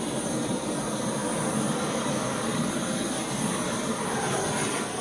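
Handheld gas torch flame hissing steadily as it is passed over wet acrylic paint to bring up cells.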